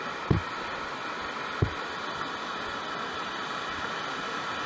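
Steady rush of whitewater from a river's rapids. Two dull thumps stand out near the start, about a second and a half apart.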